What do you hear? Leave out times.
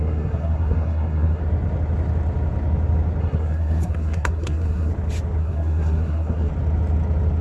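Fishing boat's engine running at a steady idle: a constant low hum.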